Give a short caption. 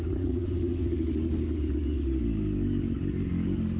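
BMW S1000RR inline-four motorcycle engine running under way at low road speed. The revs rise and fall a few times as the rider opens and closes the throttle.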